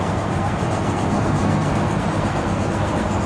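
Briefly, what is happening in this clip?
Colouring pencil rubbing on paper in quick strokes as a picture is coloured in, over a steady low hum.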